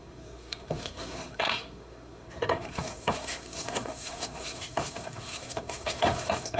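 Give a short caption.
Wire whisk beating thick powdered-sugar icing in a stainless steel bowl: rapid scraping and clinking of the wires against the metal.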